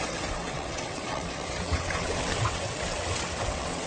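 Shallow river water rushing steadily over rocks, with a few light splashes from people washing in it.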